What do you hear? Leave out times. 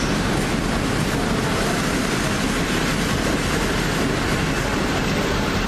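PKP Intercity passenger coaches rolling slowly past along the platform: a steady rumble of steel wheels on the rails, with brief high wheel squeals.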